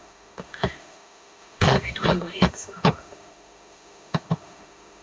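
Brief, faint fragments of a voice over an online call, with a few short clicks or knocks near the end.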